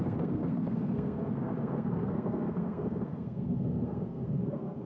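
A long, loud roll of thunder: a steady low rumble that eases off slightly near the end.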